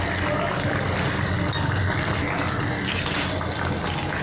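Tomato gravy simmering in a clay pot on a gas burner, a faint steady bubbling hiss. A single sharp click comes just under two seconds in.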